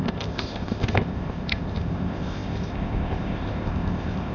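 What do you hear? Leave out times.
Conventional fishing reel being cranked against a hooked lingcod: a steady low hum with scattered clicks over wind and water noise.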